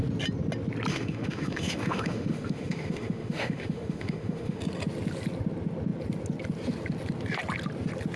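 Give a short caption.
Muddy water sloshing and splashing as hands and a small blade dig in a flooded rice paddy, with scattered sharp splashes over a rapid, even low pulsing.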